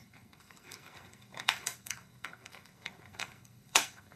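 A few sharp clicks and taps of hard plastic toy packaging being handled, the loudest about four seconds in.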